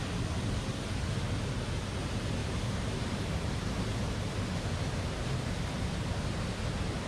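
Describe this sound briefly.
Waterfall pouring into a plunge pool: a steady, loud rush of falling and churning water.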